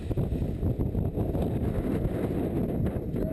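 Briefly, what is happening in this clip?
Strong wind, 20 to 30 knots, buffeting the microphone aboard a heeled sailboat: a loud, steady, rumbling rush without a pitch.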